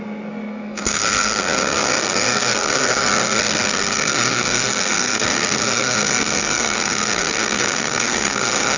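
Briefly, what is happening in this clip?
MIG welding arc running steadily as a bead is laid along a steel joint.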